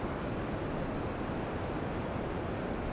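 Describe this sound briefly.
Creek water rushing steadily through churning whitewater rapids, a loud, even roar with no break.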